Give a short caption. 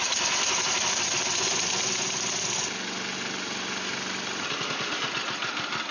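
8 hp Briggs & Stratton engine on a Dynamark riding mower, running on fresh fuel with steady spark from a replacement ignition coil.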